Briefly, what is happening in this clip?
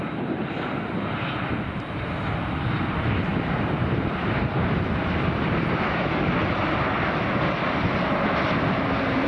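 Jet noise from a Boeing 737 MAX 8-200's CFM LEAP-1B turbofans as the airliner comes in on final approach and passes by at touchdown.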